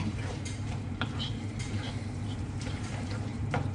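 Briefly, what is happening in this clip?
Wooden spatula stirring and tossing rice noodles in a steel wok, with a few short scrapes and knocks against the metal over a steady low hum.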